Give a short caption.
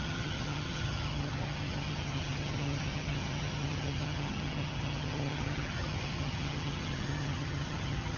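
Cessna 152's four-cylinder Lycoming engine and propeller droning steadily in flight, heard inside the cabin.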